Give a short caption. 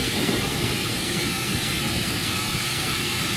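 Air hissing steadily through a hose into a large 13.6-26 tractor inner tube as it inflates, with faint tones drifting slowly lower in pitch.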